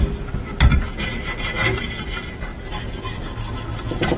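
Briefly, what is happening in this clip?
Ceramic stones of a Wicked Edge guided sharpener stroking along the edge of a carbon steel Sabatier slicer: a faint, repeated rasping scrape with light clicks between strokes.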